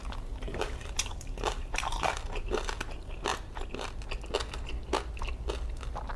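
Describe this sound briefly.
Close-up crunching and chewing of crispy fried pork belly (lechon kawali) with its crackling skin, in irregular sharp crunches throughout.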